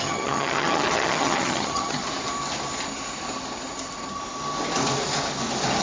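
Small electric motor of a remote-controlled LEGO High Speed Passenger Train whirring steadily with a thin whine as the train runs along its plastic track.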